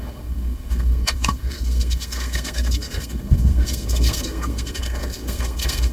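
Gloved hand spreading liquid epoxy resin over a wooden cutting board: faint wet rubbing and smearing, with two sharp clicks about a second in and a low steady hum underneath.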